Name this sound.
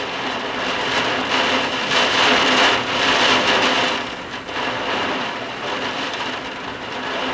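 rain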